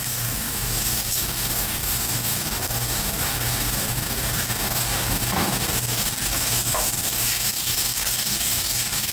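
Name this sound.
frying pan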